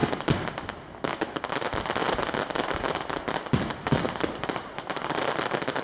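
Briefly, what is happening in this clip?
Fireworks display: a dense, nearly unbroken barrage of bangs and crackling from aerial shells bursting overhead.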